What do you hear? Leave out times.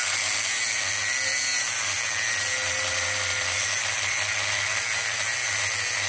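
Angle grinder cutting through an electric motor's steel shell.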